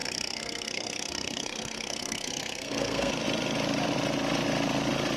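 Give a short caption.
Boat's outboard motor running steadily over water and wind hiss.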